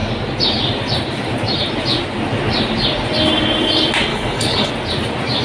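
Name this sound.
bird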